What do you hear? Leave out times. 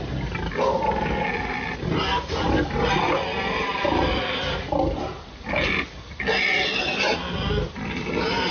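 Pigs grunting and calling loudly, one call after another, in a crowded pen.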